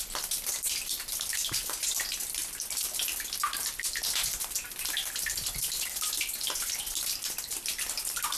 water trickling through the rocks in the narrow, low tunnel.